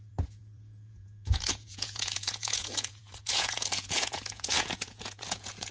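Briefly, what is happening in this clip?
Crinkly wrapper of a 2020 Topps Heritage Minor League baseball card pack being torn open and crumpled by hand.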